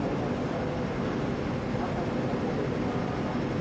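Through-hole PCB auto insertion machine running: a steady, dense mechanical noise that keeps an even level throughout.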